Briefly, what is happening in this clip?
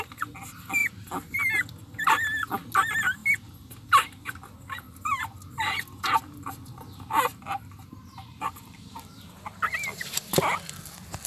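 Newborn puppies nursing, making many short high-pitched squeaks and whimpers in scattered bursts, mixed with sharp little clicks.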